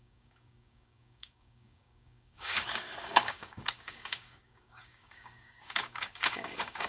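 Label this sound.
plastic sheet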